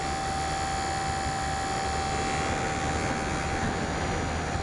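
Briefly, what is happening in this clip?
Electric motor and propeller of a HobbyZone Super Cub LP radio-controlled plane, heard loud from its onboard camera: a steady whine that holds one pitch, over wind rush.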